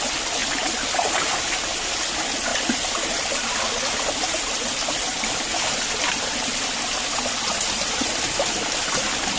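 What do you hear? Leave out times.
Small forest stream trickling steadily over rocks, with a few short knocks and splashes from wading and working a hand net in the shallow water.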